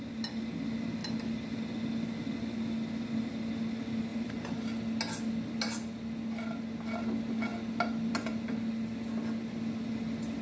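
Metal spoon scraping and clinking against a wok and a ceramic plate as stir-fried noodles are served, with scattered sharp clinks, the loudest about four and a half and five and a half seconds in, over a steady low hum.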